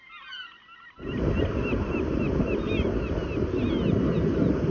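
Surf breaking and washing over a rocky shore, setting in about a second in as a steady rush, with short, repeated bird calls throughout.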